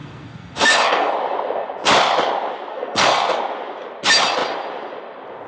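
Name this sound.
pistol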